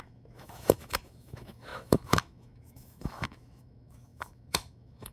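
Sharp metal clicks and knocks from a BDH H1SQ sequential shifter being worked by hand: about a dozen at uneven spacing, the loudest about half a second in. The click is the one that engages the shifter's sequential or H-pattern mode.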